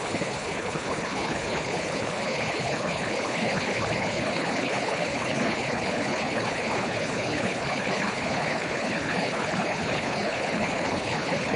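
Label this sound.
stream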